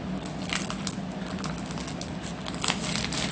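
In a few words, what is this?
sausage casing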